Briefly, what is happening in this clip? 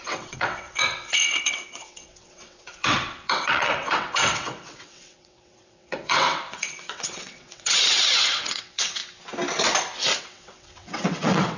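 Steel hand tools and ball joint press parts clinking, knocking and scraping in irregular clicks, as a new ball joint is worked straight in a steering knuckle and the press is fitted around it.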